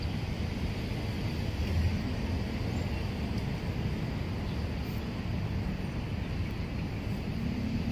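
Steady outdoor background noise: a continuous low rumble with a fainter hiss above it and no single sound standing out.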